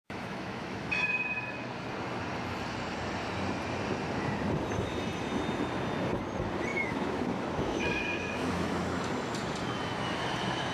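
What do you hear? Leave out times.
GVB tram passing close by on street track.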